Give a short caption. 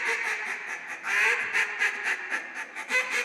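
Duck call blown by a contest caller, imitating a live duck: strings of quacks mixed with fast clicking chatter, going on almost without a break, with a few short pauses.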